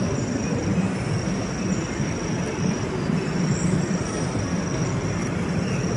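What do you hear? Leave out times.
Insects trilling in a steady high-pitched drone, in long phrases with short breaks.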